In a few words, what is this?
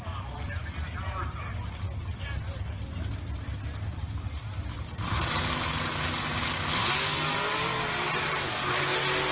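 race car engine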